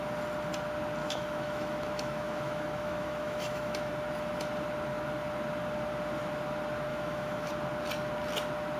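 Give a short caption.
Whittling knife cutting chips from a wooden carving blank.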